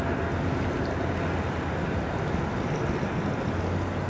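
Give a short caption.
Steady low rumble of a boat under way on open water, mixed with wind buffeting the microphone.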